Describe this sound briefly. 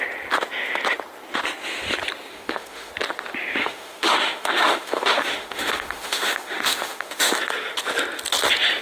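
Footsteps of a person walking over ground patched with snow and dry grass, uneven in rhythm.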